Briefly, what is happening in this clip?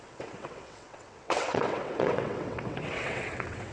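Fireworks going off: six sharp bangs at uneven intervals, each trailing off in an echo.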